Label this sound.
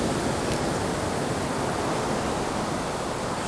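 ocean waves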